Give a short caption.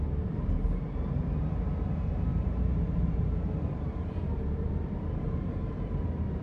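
Inside a single-deck bus on the move: steady engine and road rumble with a whine that wavers up and down in pitch.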